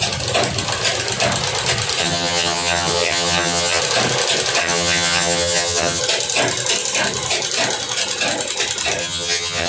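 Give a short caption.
Sewing machine running steadily, its needle stitching through fabric in a rapid, even clatter.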